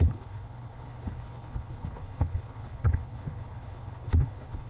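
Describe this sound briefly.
Computer keyboard keystrokes: about seven separate, irregularly spaced clicks, each with a dull thump. A steady low electrical hum runs underneath.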